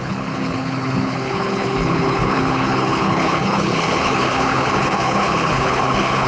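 John Deere 7230 tractor's six-cylinder diesel engine running steadily as the tractor drives along, growing gradually louder as it comes closer.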